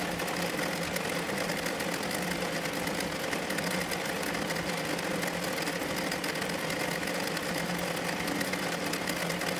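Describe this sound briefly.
Redline Mini multi-needle embroidery machine stitching a design, running at a steady pace.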